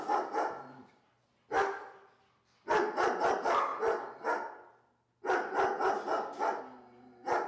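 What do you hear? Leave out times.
A dog barking in several loud bouts of rapid barks, with short pauses between them.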